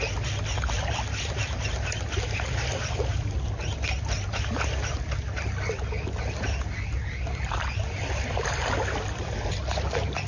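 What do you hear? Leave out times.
Small waves washing and trickling on a shallow sandy beach, with a steady low rumble beneath and many small crackling ticks.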